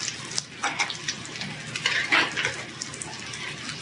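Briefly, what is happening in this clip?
Pork belly sizzling on a tabletop grill plate, a steady hiss, with a few short clinks and scrapes of utensils against the grill.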